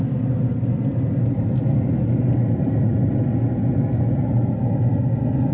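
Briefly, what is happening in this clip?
A steady low mechanical rumble with a hum in it.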